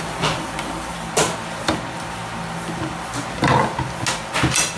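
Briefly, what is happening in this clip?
Kitchen knife chopping squash on a wooden cutting board: irregular sharp knocks as the blade cuts through and strikes the board, sometimes two or three in quick succession.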